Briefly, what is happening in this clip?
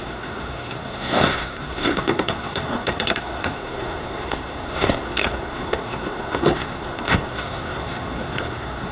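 Peeled round logs being shifted and set into place by hand on a log bench frame.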